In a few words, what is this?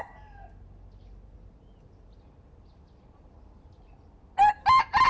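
rooster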